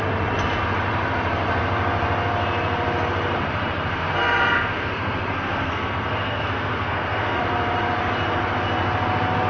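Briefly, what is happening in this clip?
1999 Orion V transit bus running at road speed, heard from inside the passenger cabin: a steady low drone from the engine and drivetrain, with faint whines that rise in pitch now and then as it pulls.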